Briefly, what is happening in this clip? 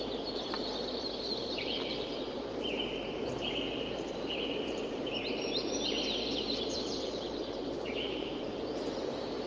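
Steady rushing like running water, with a bird singing.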